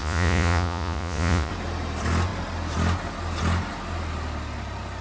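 Swaraj 855 tractor's three-cylinder diesel engine being revved in repeated short throttle blips, roughly once a second, with a lull before a last blip near the end.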